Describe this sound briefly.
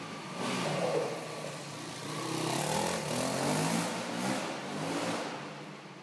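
Yamaha WR450F single-cylinder four-stroke dirt bike engine revving hard and easing off as it is ridden around, in three loud spells with quieter running between.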